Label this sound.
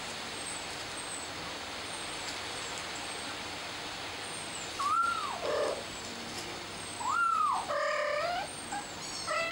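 kitten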